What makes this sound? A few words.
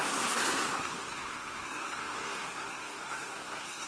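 sea waves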